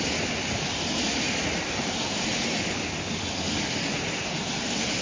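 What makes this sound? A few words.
freight train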